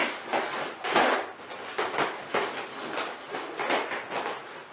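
Inflated latex balloons rubbing and brushing against one another as hands work among them to tie a 260 twisting balloon to the centre of the cluster: a run of short, uneven rubbing strokes, one much louder about a second in.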